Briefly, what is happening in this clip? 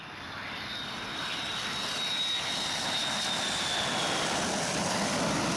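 Jet airliner flying past.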